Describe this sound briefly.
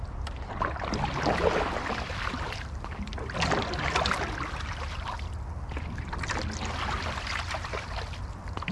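Sprint canoe (C1) paddle strokes.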